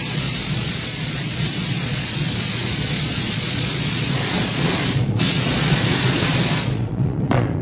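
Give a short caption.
Compressed-air gravity-feed spray gun spraying primer onto a plastic motorcycle fairing panel: a steady hiss of air and atomised paint in passes.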